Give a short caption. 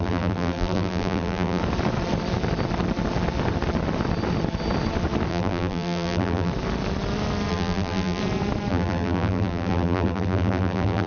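DJI Phantom 2 quadcopter's four electric motors and propellers buzzing steadily in flight, close to the microphone on board, the pitch shifting up and down as the throttle changes. Wind rushes over the microphone.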